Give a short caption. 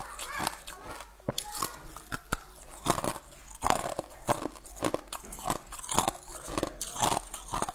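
Ice cubes being bitten and chewed close to the microphone.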